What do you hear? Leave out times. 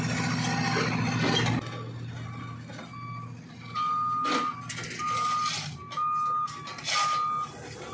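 Road-repair machinery.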